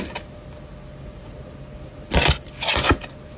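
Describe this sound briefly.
Hockey trading cards being handled and flicked off a stack by hand.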